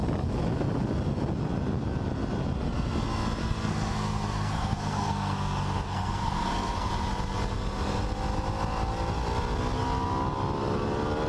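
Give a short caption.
Ducati 848's 90-degree L-twin engine at speed, heard from onboard under heavy wind rush.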